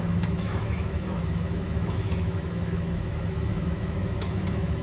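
A spatula stirring thick curry in a kadai, scraping and tapping against the pan a handful of times, two taps close together near the end. Under it runs a steady low mechanical hum, louder than the stirring.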